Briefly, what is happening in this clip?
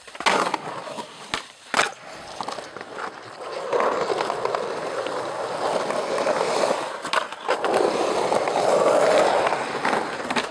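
Skateboard wheels rolling over concrete.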